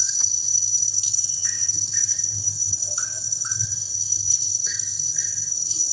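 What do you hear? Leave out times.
Tropical rainforest insect chorus: a steady high-pitched shrill.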